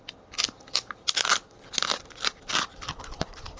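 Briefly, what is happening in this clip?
A corgi chewing and crunching raw food up close, with wet chomps and crunchy bites.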